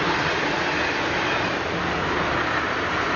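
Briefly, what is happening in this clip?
Long intermodal freight train of container and swap-body wagons rolling past, a steady noise of wheels running on the rails.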